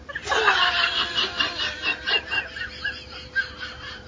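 A person laughing in a run of short bursts, about four a second, fading away over a few seconds.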